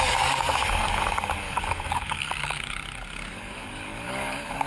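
Motocross bike engine on throttle, then eased off going into a turn, and revving back up with rising pitch near the end. There are scattered ticks and rattles while the bike is under power.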